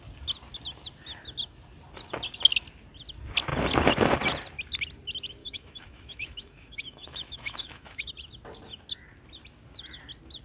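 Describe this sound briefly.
Young chickens peeping, a continuous stream of short, high chirps.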